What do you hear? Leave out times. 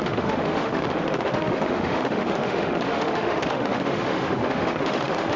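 Steady rush of wind and running noise through an open window of a moving train, with wind buffeting the microphone.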